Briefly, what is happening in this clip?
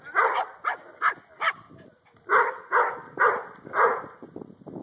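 Yorkshire terrier barking over and over in short, sharp yaps.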